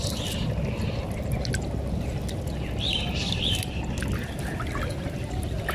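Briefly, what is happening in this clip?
Outdoor river ambience: a steady low rush with water trickling, and birds chirping a few times.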